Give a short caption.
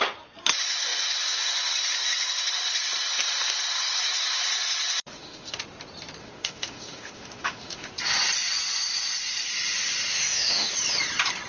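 A string of short, abruptly cut clips of woodworking power tools: a table saw cutting hardwood strips and a drill press boring into a striped hardwood panel. Their motor whines fall in pitch several times.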